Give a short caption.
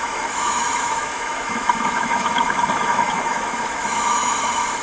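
Scuba diver breathing through a regulator underwater.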